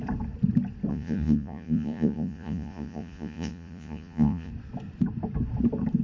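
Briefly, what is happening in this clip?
Water slapping and lapping against the hull of a paddle board as it is paddled along, an uneven low sloshing with frequent small surges, mixed with the splash of paddle strokes.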